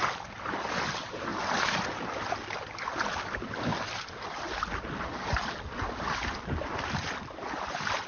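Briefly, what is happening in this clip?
A river's water rushing steadily.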